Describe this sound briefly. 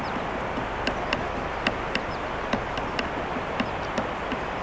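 Steady rushing of the flood-swollen Bow River in full spate.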